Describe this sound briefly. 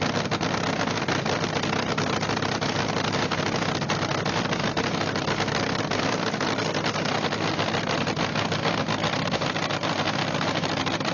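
Supercharged nitro-burning engine of an AA/FA fuel altered dragster running steadily in the pits at a cackle: a constant loud, crackling engine sound that neither revs up nor dies away.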